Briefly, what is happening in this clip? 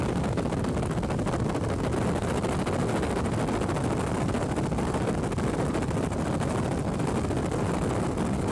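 Helicopter engine and rotor noise heard from inside the cabin in flight: a loud, steady drone mixed with wind rush.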